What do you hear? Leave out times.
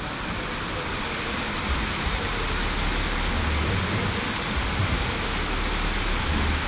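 Steady rain with gusting hurricane wind buffeting the microphone in uneven low rumbles.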